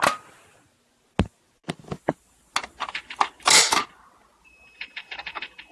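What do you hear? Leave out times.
Sharp mechanical clicks and clunks from a Fire-Lite dual-action manual fire alarm pull station being handled: the handle snapping and the station being reset, with its key rattling in the lock.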